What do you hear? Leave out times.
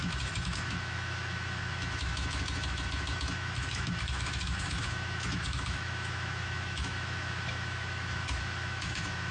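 Typing on a computer keyboard: runs of quick keystrokes with short pauses between them, over a steady low hum and a thin high tone.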